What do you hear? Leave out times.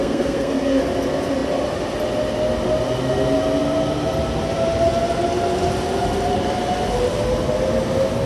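Red Meitetsu electric train pulling out of the platform and gathering speed, the wheels rumbling under a whine that climbs slowly in pitch as it accelerates.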